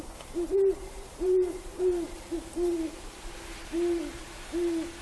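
Great horned owl hooting: a series of deep, soft hoots, several in quick succession a second or so in, then more widely spaced ones.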